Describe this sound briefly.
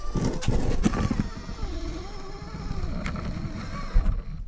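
Traxxas TRX-4M mini RC crawler working over rocks: its small electric motor and gearbox whine, rising and falling in pitch with the throttle, over scraping and knocking of tyres and chassis on rock.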